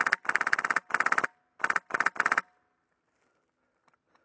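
Polarstar HPA-engined A&K M249 SAW airsoft gun firing six short fully automatic bursts in quick succession within about two and a half seconds, each a rapid string of sharp cracks.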